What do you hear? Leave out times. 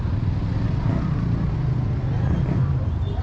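Street traffic: a steady low rumble of vehicle engines as cars drive past, with indistinct voices of people nearby.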